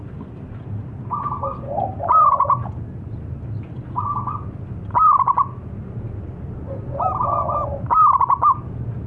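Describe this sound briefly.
Zebra dove (perkutut) singing its staccato rolling coo.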